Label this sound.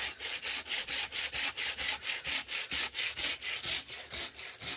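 rasping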